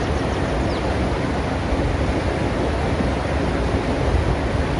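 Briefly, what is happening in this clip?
Shallow rocky stream rushing steadily over boulders and small cascades. Faint high bird chirps come in brief quick runs several times over the water noise.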